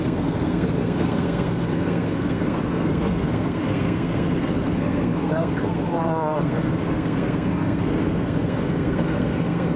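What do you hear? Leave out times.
Steady roar of a Boeing 737 airliner cabin in flight, jet engine and airflow noise with a constant low hum, heard from a window seat over the wing during descent.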